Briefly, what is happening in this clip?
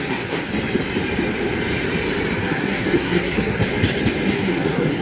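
Freight train of open gondola wagons rolling past: a steady rumble and rattle from the wheel sets and bogies, with repeated clicks of wheels crossing rail joints.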